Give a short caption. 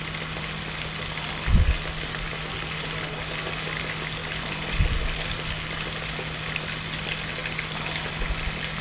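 Battered fish pieces deep-frying in hot oil in a wok.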